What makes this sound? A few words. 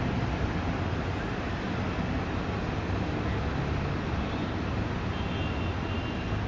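traffic and train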